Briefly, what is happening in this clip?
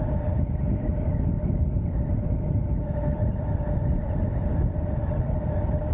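Ariel Rider X-Class 52V electric bike cruising at steady speed: wind rushing over the camera microphone and tyre noise make a constant rumble, with a steady electric motor whine over it.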